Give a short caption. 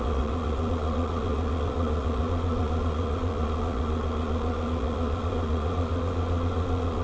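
Ship's machinery running with a steady low hum and a fast, even throb underneath.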